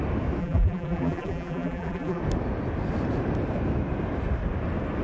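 Jet engines of a taxiing Boeing 737 running at idle: a steady low rumble.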